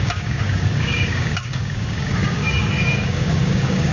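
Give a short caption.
Steady low rumble of street traffic, with a few sharp clicks.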